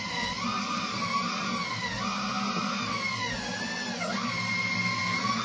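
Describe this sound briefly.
Vertical bandsaw cutting through a metal tube.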